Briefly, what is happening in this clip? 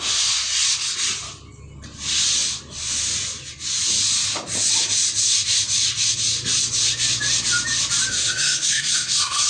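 Hand sanding a long bullnosed block with sandpaper.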